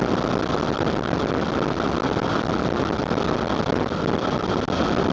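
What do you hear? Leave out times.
Onboard sound of a motorcycle on the move: the engine runs steadily under a constant rush of wind on the microphone.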